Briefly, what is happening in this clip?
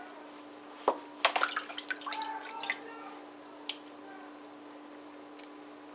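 A steel cleaver chopping and knocking on a bamboo cutting board as chicken drumsticks are deboned: short, sharp knocks at irregular intervals. Later, water splashes and drips as raw chicken is rinsed by hand in a plastic bowl of water in a sink.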